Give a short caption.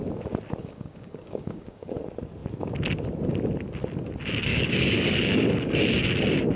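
Bicycle riding over rough, frozen sea ice: the tyres crunch and bump over the uneven surface in a dense, irregular run of knocks.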